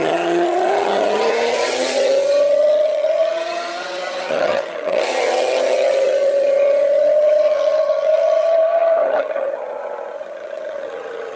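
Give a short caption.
Lamborghini Aventador's V12 through an Armytrix exhaust under hard acceleration, loud, the engine note climbing through the gears.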